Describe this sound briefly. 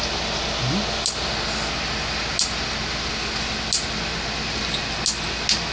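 Gallagher M300 electric fence charger pulsing.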